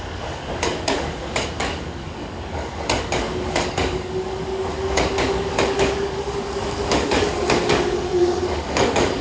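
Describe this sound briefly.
E231 series electric train accelerating out of the station past the platform.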